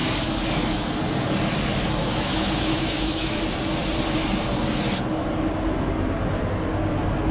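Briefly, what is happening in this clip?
Air spray gun spraying clear coat.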